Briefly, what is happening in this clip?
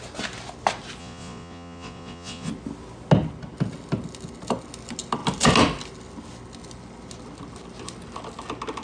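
Scattered clicks, knocks and rustles as a wall receptacle and its wiring are handled and pulled out of the electrical box.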